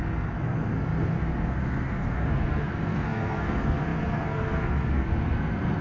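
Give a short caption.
The ANEK Lines car ferry Lissos's diesel engines rumbling steadily while she manoeuvres into port.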